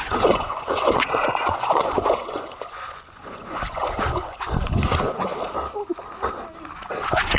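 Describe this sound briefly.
River water splashing and sloshing irregularly, as if someone is wading and moving through it, with many short splashes.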